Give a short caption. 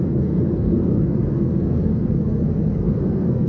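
Steady cabin noise of a Boeing 737-700 in flight, heard from a window seat beside the wing: the deep, even rumble of its CFM56-7B turbofans and the rush of air past the fuselage.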